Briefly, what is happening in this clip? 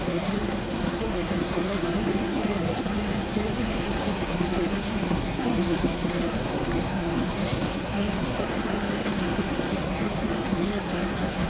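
Steady, unbroken engine drone with a low hum and a thin high whine above it.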